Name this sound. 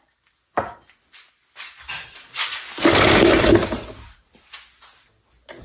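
engine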